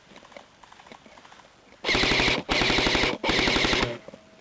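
Airsoft rifle fired close by in three quick full-auto bursts, each a rapid rattle of shots, starting about one and a half seconds in.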